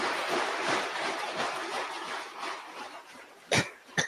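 Legislators applauding, a dense patter that fades away about three seconds in, followed by two sharp knocks near the end.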